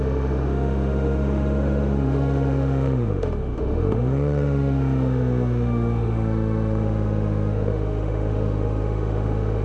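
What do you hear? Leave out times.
Sport bike engine running under way, its pitch rising and falling slowly with engine speed.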